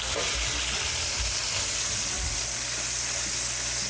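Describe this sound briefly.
Ribeye steaks sizzling in bubbling butter and rendered fat in a cast iron pan.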